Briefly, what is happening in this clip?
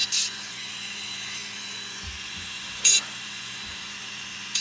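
Short hand strokes scraping across the steel fin of a Glock trigger bar, rounding off its sharp, rough-cut edges. The strokes come singly or in quick clusters, with pauses between.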